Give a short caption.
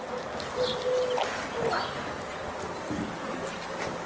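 Birds chirping faintly, short high falling chirps scattered throughout.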